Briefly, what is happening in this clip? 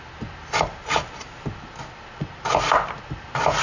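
Kitchen knife cutting raw potatoes into fries on a wooden cutting board.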